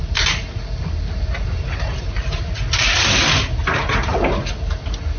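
A cloth being wiped over a smooth, glossy table top: a few rubbing swishes, a short one near the start and a longer one about three seconds in, over a low steady hum.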